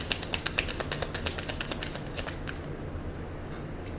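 Oracle card deck being shuffled by hand: a quick run of light card clicks that thins out and stops about two and a half seconds in.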